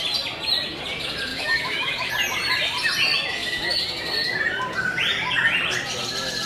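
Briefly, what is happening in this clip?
White-rumped shamas singing together in a dense, unbroken stream of quick, varied whistles, chirps and rattles, with many phrases overlapping.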